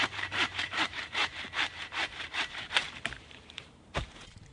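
Hand saw cutting through a wooden pole in quick, even back-and-forth strokes. The strokes slow and stop about three seconds in, followed by a single sharp knock about a second later.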